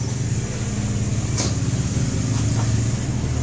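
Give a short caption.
A passing motor vehicle's engine.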